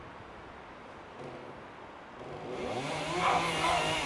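Chainsaw engine idling, then revved up after a little under three seconds, its pitch rising and falling.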